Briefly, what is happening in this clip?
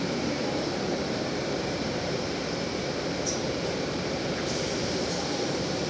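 Steady running noise inside a moving city bus: engine and road rumble with a hiss.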